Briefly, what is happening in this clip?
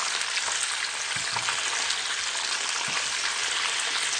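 Whole snapper deep-frying in hot vegetable oil in a frying pan: a steady, dense crackle and sizzle. A few light clicks of the spoon and tongs against the pan come as the fish are turned over.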